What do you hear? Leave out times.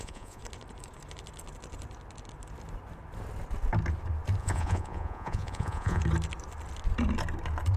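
Irregular sharp clicks and taps of a hawfinch and bullfinches pecking and cracking seeds at a wooden bird table, over an intermittent low rumble.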